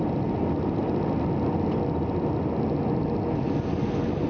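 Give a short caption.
Steady cabin roar of an Airbus jet airliner in flight, heard inside the cabin at a window seat over the wing, with a faint steady engine whine that drifts slightly lower in pitch.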